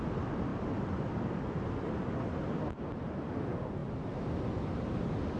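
Steady rush of surf breaking on the shore, with wind buffeting the microphone; the sound dips briefly about two and a half seconds in.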